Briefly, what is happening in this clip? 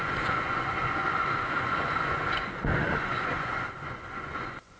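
Wind rushing over an action camera's microphone on a moving motorcycle, mixed with engine and road noise.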